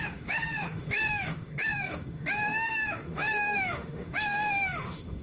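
A three-day-old puppy crying: a quick string of about nine short, high-pitched squealing cries, each rising and then falling in pitch, which stops near the end.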